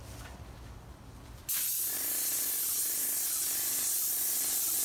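Airless paint sprayer gun triggered about one and a half seconds in, spraying paint in a loud, steady hiss.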